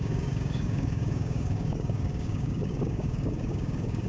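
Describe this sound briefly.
Motorcycle engine running as it rides along, a steady low hum that grows louder and softer with the throttle.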